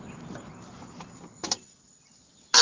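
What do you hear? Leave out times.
A few small clicks.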